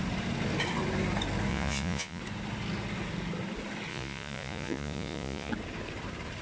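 A vehicle engine running close by, a steady low hum that drops away suddenly about two seconds in, leaving quieter street traffic noise.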